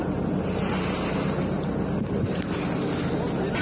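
Steady rush of wind on the microphone and sea noise aboard a small open boat on choppy water, with a low hum underneath.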